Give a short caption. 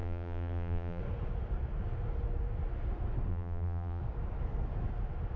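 Wind rumbling steadily on the microphone of a camera riding along on a moving bicycle.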